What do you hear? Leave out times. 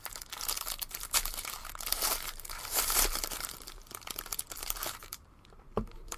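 Foil wrapper of a Bowman Draft trading-card pack being torn open and peeled back by hand: dense crinkling and tearing of the foil.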